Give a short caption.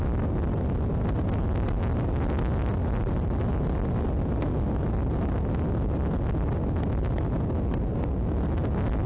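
Strong wind buffeting the nest camera's outdoor microphone: a loud, steady low rumble of wind noise.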